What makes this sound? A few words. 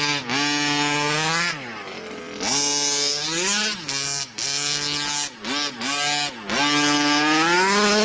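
RC car engine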